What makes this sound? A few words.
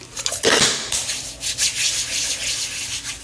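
hands rubbing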